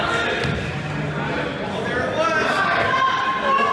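Several people's voices calling out over one another, echoing in a gymnasium.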